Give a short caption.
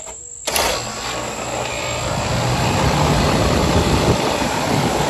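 Older Rheem R22 central AC condenser starting up as power is restored at its pull-out disconnect. A few small clicks come first.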